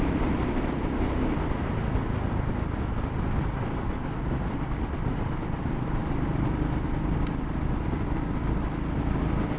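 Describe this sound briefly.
Motorcycle engine running at a steady cruise, with road and wind noise over the handlebar-mounted camera's microphone.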